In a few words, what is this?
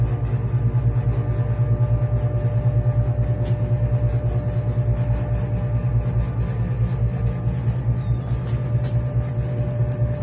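spray gun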